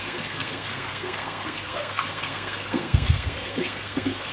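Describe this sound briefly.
Chicken in tomato masala sizzling in a non-stick wok while a wooden spatula stirs it.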